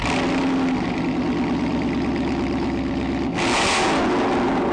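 Ford Mustang GT's 5.0-litre V8 running through a Corsa Xtreme cat-back exhaust, held steady, then revved in one short blip about three and a half seconds in that drops back after about half a second.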